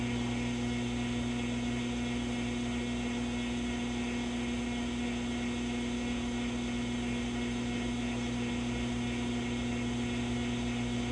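Steady electrical hum from a running vacuum-tube television set, a low buzzing drone with several steady pitched tones over a faint hiss.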